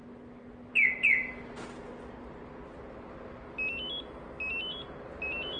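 Magicar remote-start car alarm system sounding its signal tones. Two loud falling chirps come about a second in, with a click just after. From about two-thirds of the way in, a short rising four-note beep figure repeats about once every 0.8 s.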